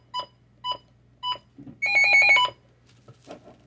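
Midland WR-100 weather radios beeping at each button press: four short single beeps, then about two seconds in a louder, half-second warbling trill of several tones.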